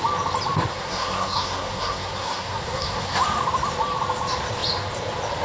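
Birds chirping: many short, high, falling chirps scattered through, with bouts of lower, rapid chattering. A single thump about a second in.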